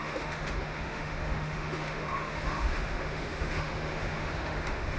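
Wind buffeting the microphone over gently lapping water, with a faint steady hum underneath. A single sharp click comes just before the end.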